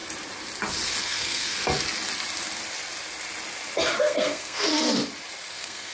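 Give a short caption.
Thick tomato sauce sizzling steadily in a nonstick wok as a wooden spoon stirs it, with light knocks of the spoon on the pan and a few louder scrapes.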